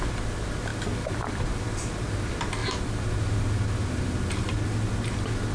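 A handful of faint, scattered clicks from a computer mouse and keyboard as the editing software is worked, over a low steady hum.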